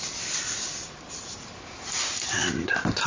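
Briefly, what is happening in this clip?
Hands handling and turning over a metal-bodied laptop, a soft rubbing hiss against its casing, along with soft breathy whispering.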